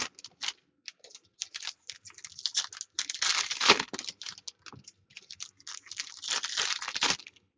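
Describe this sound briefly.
Foil trading-card pack wrappers being torn open and crinkled by hand, with cards shuffled between tears, in irregular bursts of rustling and crackling.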